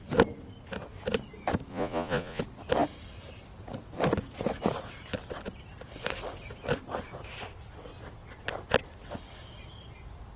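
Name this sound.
rustling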